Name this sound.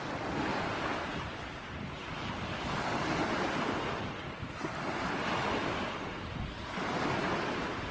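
waves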